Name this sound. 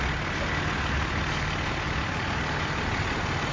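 fire engine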